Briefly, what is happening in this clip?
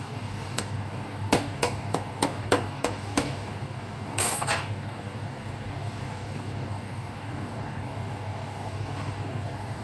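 Saucepan of boiled vegetables being drained: hot cooking water pours from under the glass lid into a stainless steel sink, with several sharp clanks of the metal pot and lid.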